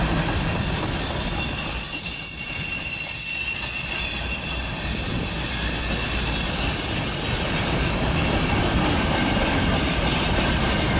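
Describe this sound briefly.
Covered hopper cars of a Norfolk Southern grain train rolling past, a steady rumble of wheels on rail. Over it runs a high-pitched wheel squeal that wavers and drifts in pitch.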